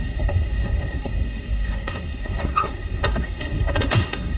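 Card stock being slid and pressed into place on a paper trimmer, with soft rubbing and scattered small clicks, then one sharp click near the end as the hand takes the trimmer's sliding cutting/scoring head.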